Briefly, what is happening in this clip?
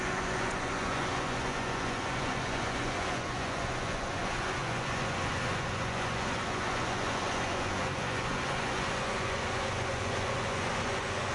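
Bus engine and road noise heard from inside the driver's cab while cruising, a steady drone with a low engine hum.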